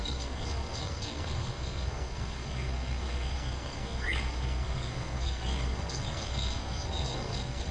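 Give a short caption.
Woodland ambience over a steady low rumble: small birds chirping in two quick, high clusters, with one short rising call in between.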